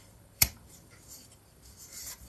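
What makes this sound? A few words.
multitool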